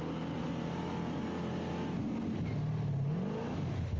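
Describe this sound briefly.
Big-block V8 of a custom rock-crawling truck on Rockwell axles revving hard and repeatedly under load as it climbs.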